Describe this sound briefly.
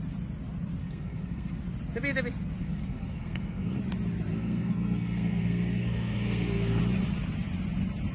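Motorcycle engines running steadily under general crowd chatter.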